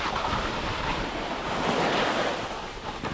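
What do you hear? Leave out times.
Steady rushing wind noise on an outdoor camera microphone on a ski slope, with no voices.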